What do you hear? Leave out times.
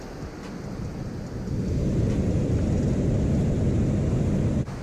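Steady rush of water pouring over a dam spillway, with wind buffeting the microphone in low gusts.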